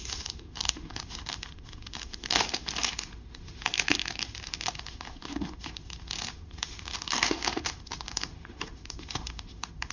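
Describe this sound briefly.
Cellophane wrapper of a basketball trading-card cello pack crinkling and being torn open, with irregular crackles and rustles through most of the stretch.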